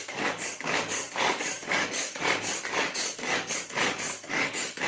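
Hand-operated vegetable chopper worked in quick, even strokes, about two a second, its blades chopping onion, tomato, green chilli and coriander inside the plastic bowl.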